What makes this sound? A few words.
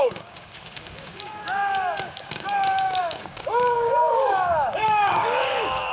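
shouting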